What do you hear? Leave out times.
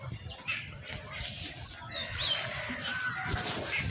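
Birds chirping outdoors in short gliding calls.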